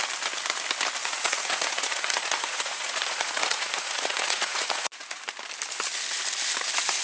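Steady rain falling on a tarp shelter, a dense spatter of many small drops. It drops out for an instant about five seconds in and comes straight back.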